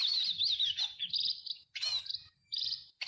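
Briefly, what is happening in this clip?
House sparrow chirping in quick runs of short cheeps, the runs broken by brief pauses.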